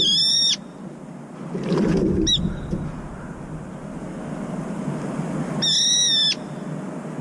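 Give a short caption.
Brown-eared bulbul giving loud, shrill, squealing calls.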